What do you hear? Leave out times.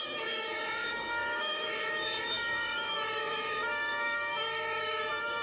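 Sirens of several fire engines sounding together: steady tones that step back and forth between two pitches, overlapping one another.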